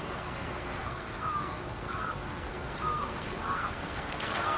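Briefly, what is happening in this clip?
Birds calling.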